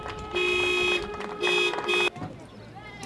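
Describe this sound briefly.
Three car-horn blasts, the first the longest, each starting and stopping sharply.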